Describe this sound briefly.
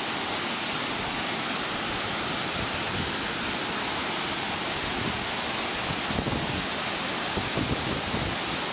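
Waterfall running near flood: a loud, steady rush of heavy whitewater pouring over rock and crashing into the pool below.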